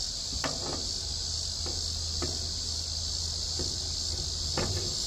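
Steady high-pitched chirring of crickets over a low steady hum, with a few light clicks of a Hilliard Bully drum clutch being handled and slid onto a kart engine's crankshaft.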